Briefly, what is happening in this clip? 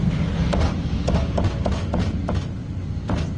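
Steel cleaver chopping through roast duck onto a cutting board: sharp knocks in bursts.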